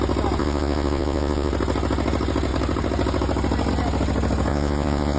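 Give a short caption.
1963 Ford 4000 Industrial tractor's gasoline engine idling steadily with an even, rapid firing pulse.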